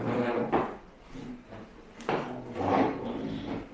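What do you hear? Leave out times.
Chairs being pulled out and shifted on a wooden floor as several people sit down at a table.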